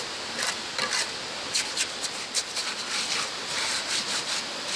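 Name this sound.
trowel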